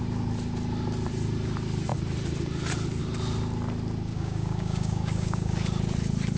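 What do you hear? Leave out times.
Tuned Audi A3 engine idling steadily while it warms up after a cold start. Light scrapes of a snow brush sweeping snow off the car's glass and roof come over the idle.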